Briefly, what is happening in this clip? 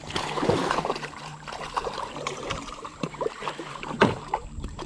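A hooked fish splashing and thrashing at the water's surface beside the boat while it is reeled in, in many irregular splashes. A steady low hum runs underneath.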